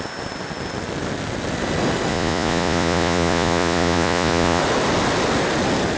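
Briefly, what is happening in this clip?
Wind rushing over the onboard keyfob camera of a Radjet electric RC plane in flight, mixed with the high whine of its 3800 kV motor and 5x5 propeller.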